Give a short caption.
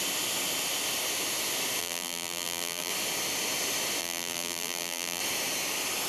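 Pressure washer spraying a wide 40-degree fan of water through a McKillans 40° 4.0 nozzle: a steady, even hiss of high-pressure water.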